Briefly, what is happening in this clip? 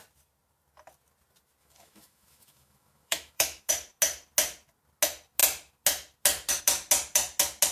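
Hammer blows on a metal block set over a new tapered roller bearing, driving the bearing down onto a differential carrier's journal.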